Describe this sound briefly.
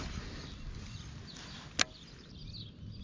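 Handling noise from casting and reeling a baitcasting rod and reel in a kayak: a scattering of sharp clicks and knocks.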